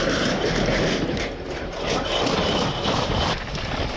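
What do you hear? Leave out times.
Wind buffeting the microphone on a fast mountain-bike descent, over the rumble of tyres on dirt and frequent knocks and rattles of the bike over bumps.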